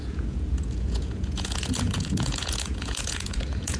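Crinkly plastic snack wrapper being handled and pulled open by hand, with a run of sharp crackles starting about one and a half seconds in.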